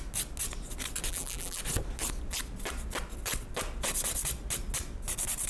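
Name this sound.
nail file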